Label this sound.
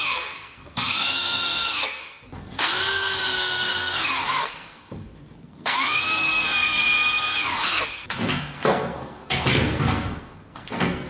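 cordless drill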